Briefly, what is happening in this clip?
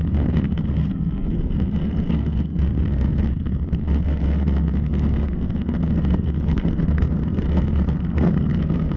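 Riding over a rocky dirt trail heard from a bike-mounted camera: a steady low wind rumble on the microphone, with many short clattering knocks from the rough ground.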